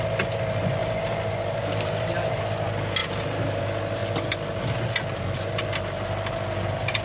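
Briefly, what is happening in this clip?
Vehicle engine running steadily as it drives a rough, snowy mountain track, with scattered knocks and rattles from the bumpy ride.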